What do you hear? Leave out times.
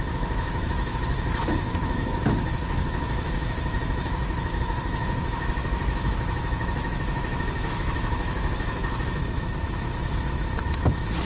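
A car being unloaded from a trailer.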